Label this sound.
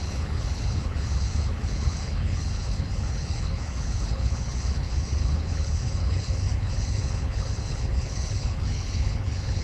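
cicada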